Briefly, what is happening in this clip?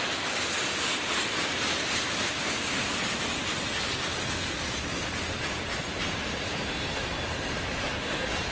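Freight cars of a long CSX mixed freight train rolling past close by, with steady wheel-on-rail rumble and a clickety-clack of wheels over rail joints.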